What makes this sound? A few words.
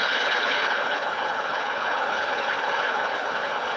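model locomotive sound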